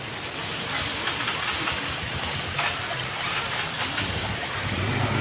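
Outdoor roadside ambience: a steady rushing noise, with a low vehicle engine hum coming in about four seconds in.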